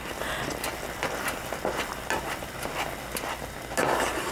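A white plastic spatula stirring and scraping a thick mashed-potato and cream mixture in a nonstick frying pan, with irregular light knocks of the spatula against the pan.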